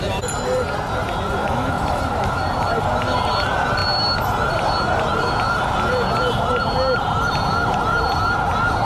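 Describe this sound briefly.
An emergency vehicle's siren in a fast yelp.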